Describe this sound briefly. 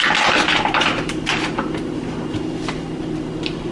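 Whole coffee beans poured from a bag into an espresso machine's bean hopper.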